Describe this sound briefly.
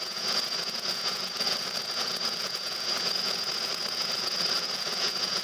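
Car interior noise while driving on a wet road: a steady hiss of tyres and engine, with a steady high-pitched whine on top.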